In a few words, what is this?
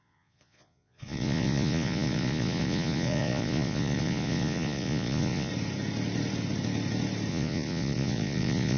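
small engine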